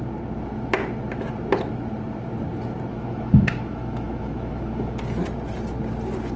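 A few separate sharp clicks and one knock, with a dull thump about three seconds in, as a five-in-one tool chips at ice frozen around a freezer's drain hole. The ice is clogging the drain and making the freezer leak. A steady hum runs underneath.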